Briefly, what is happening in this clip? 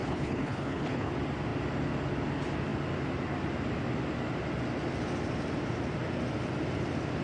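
Heavy machinery running steadily and loudly with a constant low hum.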